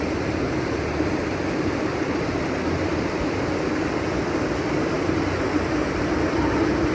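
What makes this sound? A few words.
vehicle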